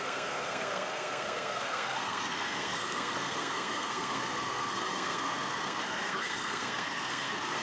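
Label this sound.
torch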